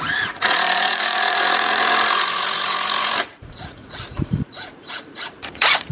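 A DeWalt 20V cordless drill running under load into a timber beam for about three seconds. Near the end comes a second, shorter run that spins up, holds, and winds down.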